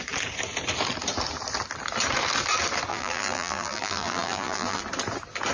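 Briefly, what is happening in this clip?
Beef cattle mooing at a feed bunk.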